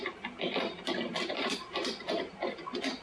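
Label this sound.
threaded fitting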